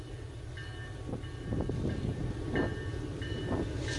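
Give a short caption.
Freight train's diesel locomotives approaching with their engines running.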